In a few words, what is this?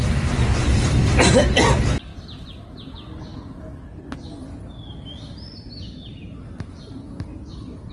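bird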